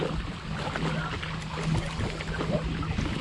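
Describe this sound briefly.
Small waves lapping and slapping against a kayak's hull.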